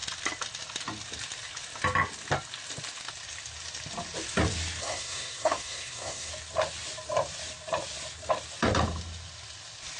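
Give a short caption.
Carrots, garlic and bell peppers sizzling in hot oil in a wok while a wooden spatula stirs them, scraping and knocking against the pan.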